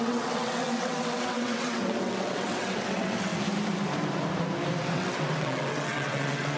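A pack of sport compact dirt-track race cars running together, their four-cylinder engines sounding at once, each pitch rising and falling as drivers get on and off the throttle through the turns.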